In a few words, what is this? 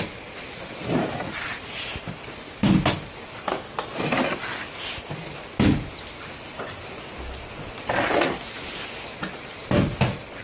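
plastic bottle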